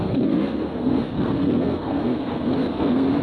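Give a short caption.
Dirt bike engine running hard under way, its pitch rising and falling with the throttle, over a steady rushing noise.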